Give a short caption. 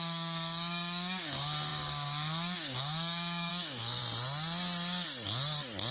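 New West 628 two-stroke petrol chainsaw cutting into the trunk of a lamtoro (leucaena) tree, the engine running at high speed. Its pitch sags and recovers again and again as the chain bites into the wood, with two deeper dips later on, over a steady high whine.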